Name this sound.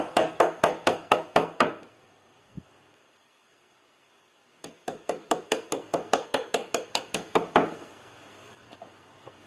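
chisel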